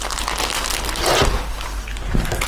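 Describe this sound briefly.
Diamond painting canvas crinkling and crackling as hands smooth and handle it, its printed cover sheet rustling with many small crackles.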